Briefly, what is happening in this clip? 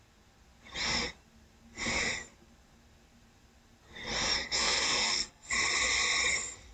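A person breathing close to the microphone: a series of short noisy breaths, about seven in all.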